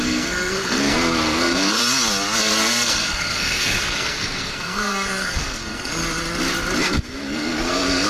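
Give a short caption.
Dirt bike engine revving hard, its pitch climbing and dropping again and again as the rider accelerates, shifts and backs off around a motocross track.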